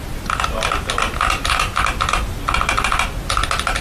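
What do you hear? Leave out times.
Typing on a mechanical keyboard fitted with Gateron Optical Yellow linear switches.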